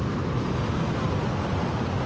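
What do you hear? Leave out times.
Steady rumbling noise of wind buffeting the microphone over waves breaking on the beach.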